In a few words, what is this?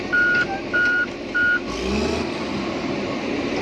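motor grader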